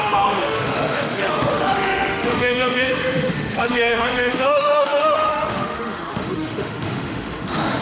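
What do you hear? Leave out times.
Basketball dribbling and bouncing on a wooden gym floor, with shoes squeaking and voices shouting through much of it, echoing in a large hall.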